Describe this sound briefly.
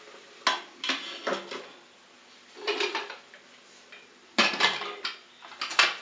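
Aluminium pressure cooker and its lid clanking as they are handled and the lid is fitted onto the cooker: a string of separate sharp metal clatters and knocks.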